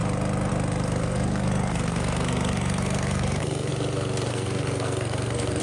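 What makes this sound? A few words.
lawn mower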